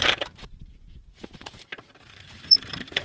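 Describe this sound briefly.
Metal clinks and rattling as adjustable M12 machine feet are screwed into the legs of a steel lathe frame.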